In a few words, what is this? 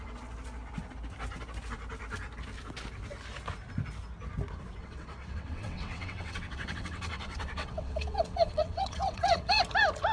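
puppy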